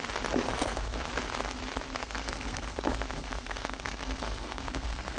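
Vinyl record surface noise as the stylus runs through the lead-in groove of a 1979 7-inch single: a steady hiss dotted with crackle and frequent small clicks, a few louder pops, over a low hum.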